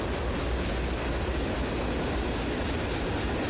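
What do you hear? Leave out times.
Freight cars of a long mixed freight train rolling past, their steel wheels rumbling and clacking steadily on the rails.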